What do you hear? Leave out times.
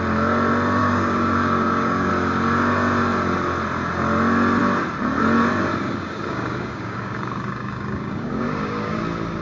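Can-Am ATV engine running and revving as it rides.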